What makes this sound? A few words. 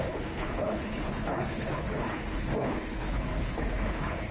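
escalator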